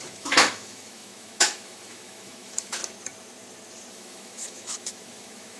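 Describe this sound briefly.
Handling knocks, clicks and rubbing as the pouring-coffee LED lamp is put together: a paper cup fitted as its shade and its small ceramic cup moved on the table.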